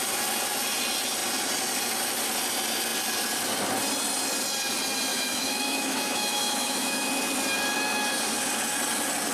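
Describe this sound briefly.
Bandsaw with a wide blade ripping through a birch log, running steadily under load as the corners are sawn off the log.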